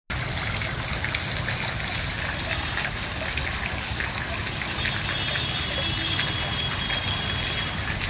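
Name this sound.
fountain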